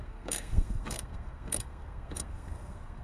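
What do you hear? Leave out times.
A long-shafted hand tool working the hose clamp on the engine's intake pipe: a run of sharp, irregular metal clicks with a few louder knocks, over a faint low rumble.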